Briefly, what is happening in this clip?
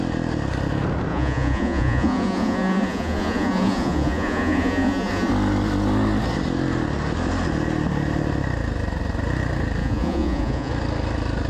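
Suzuki dirt bike engine being ridden hard, its pitch climbing and dropping over and over as the throttle is opened and closed.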